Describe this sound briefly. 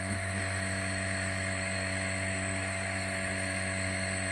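A steady machine hum made of several constant tones, holding level throughout with only slight wavering.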